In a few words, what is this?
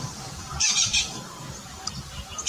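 green jay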